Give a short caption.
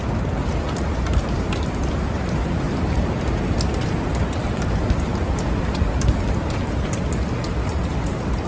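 Rain pattering steadily, with many small sharp ticks of drops hitting nearby surfaces.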